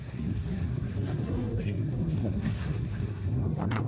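Wind buffeting the microphone, a loud low rumble that grows stronger about half a second in, with the wash of surf behind it.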